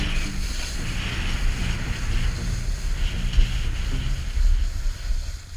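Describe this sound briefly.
Wind rumbling on an action camera's microphone as a skier runs down a groomed slope, with the hiss of skis sliding on packed snow.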